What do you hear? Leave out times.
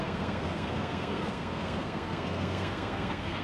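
Steady rumble of road traffic and heavy demolition machinery working, with a constant low hum underneath.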